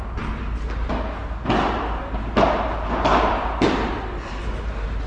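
A padel rally: a run of sharp knocks as the ball is struck with solid paddles and bounces off the court and walls, coming quicker toward the middle, each knock trailed by a short echo.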